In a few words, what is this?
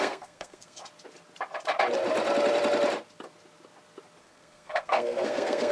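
sewing machine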